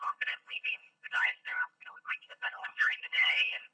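Only speech: a woman speaking in a voicemail message, over a telephone line that cuts off the low and high end of her voice.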